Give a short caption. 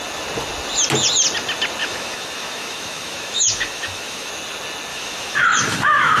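Wild birds calling.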